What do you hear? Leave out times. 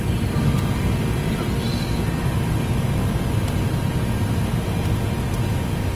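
Fanuc Alpha T10A drill-tap machining center running under power.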